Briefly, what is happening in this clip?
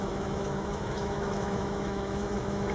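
Honeybees buzzing at a hive entrance: a steady, slightly wavering hum of workers flying in and out in calm, steady traffic.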